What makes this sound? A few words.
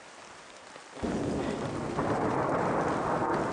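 thunderstorm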